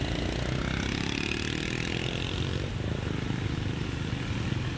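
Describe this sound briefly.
Dense motorbike and scooter traffic on a wet street: a steady low rumble of small engines.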